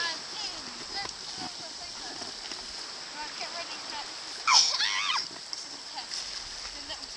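Children's voices calling out, with one loud high shout about four and a half seconds in, over the splashing and lapping of shallow sea water around children wading.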